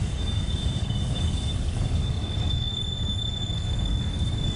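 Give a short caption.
A freight train rolling past close by: a steady rumble of steel wheels on the rails, with the wheels squealing in long high-pitched tones at several points.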